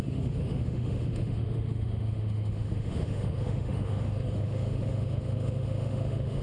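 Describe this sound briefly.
Kawasaki ER-6N 649cc parallel-twin engine, first revving in short blips while stationary.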